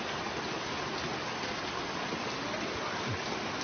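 Steady heavy rain, with roof runoff pouring from a pipe and splashing into a full plastic drum.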